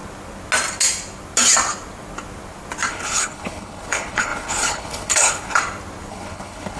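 Metal ladle and stainless steel pot clinking and knocking as noodle soup is ladled into a bowl: a string of about eight sharp clinks, unevenly spaced.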